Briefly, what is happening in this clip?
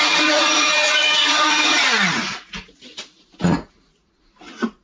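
Compact router running at full speed while cutting dovetails in a wooden drawer side on a dovetail jig, its pitch dipping briefly a couple of times under load.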